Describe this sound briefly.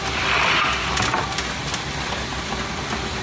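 Paper trim-board machine running with a steady low hum.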